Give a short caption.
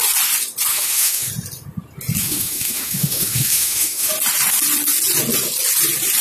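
Clear plastic wrapping crinkling and crackling as it is pulled off a cylindrical pleated air-purifier filter. Quieter handling noise comes first.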